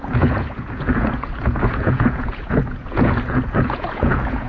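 Double-bladed paddle strokes splashing in choppy lake water, with water slapping and lapping against an inflatable paddleboard in irregular splashes.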